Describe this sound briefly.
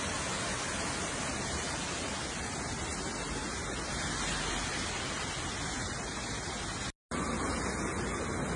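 Floodwater rushing down an outdoor stairway in torrential rain: a steady, dense rush of water.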